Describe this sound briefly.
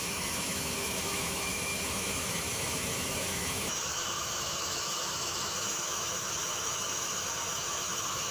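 Band sawmill running steadily with a dense, high-pitched mechanical hiss.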